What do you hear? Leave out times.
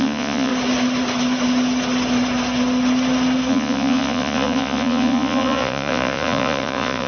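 Self-propelled forage harvester chopping standing maize, running steadily under load with a constant hum, with a tractor and forage wagon running alongside.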